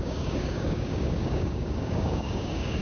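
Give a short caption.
Wind rushing over the microphone with the steady rumble of a vehicle travelling at road speed.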